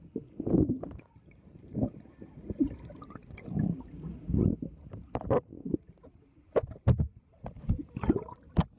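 Muffled underwater gurgling and sloshing around a submerged camera, broken by irregular knocks and clicks.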